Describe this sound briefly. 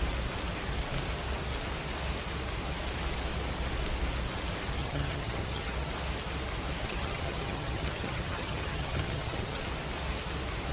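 Steady rain falling in an even hiss.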